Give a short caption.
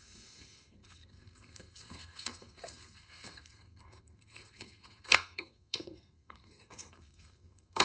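Irregular sharp plastic clicks and clatter from a headlight wiring harness being pried loose from its clips and sockets on a plastic headlight housing with a small screwdriver and gloved hands.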